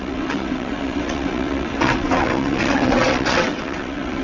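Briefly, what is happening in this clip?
JCB 3DX backhoe loader's diesel engine running under load as its bucket digs and scrapes through loose rock, with many irregular knocks and clatters of stone.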